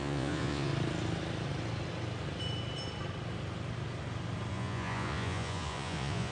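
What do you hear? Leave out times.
Steady city street traffic noise, mostly motorbike engines and tyres passing.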